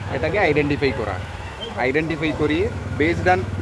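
A man speaking Bengali, with a steady low hum of an idling engine underneath.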